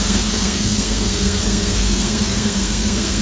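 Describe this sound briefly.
Compressed-air gravity-feed paint spray gun hissing steadily as it sprays paint onto a car body, over a steady low hum.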